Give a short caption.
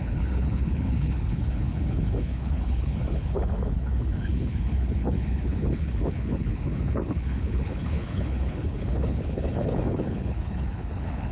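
Freight train of boxcars rolling past at close range: a steady low rumble of steel wheels on rail, broken by scattered clicks and clanks.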